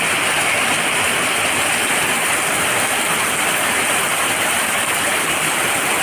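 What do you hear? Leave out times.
Heavy rain pouring down steadily onto open ground, a dense, even hiss that neither builds nor eases.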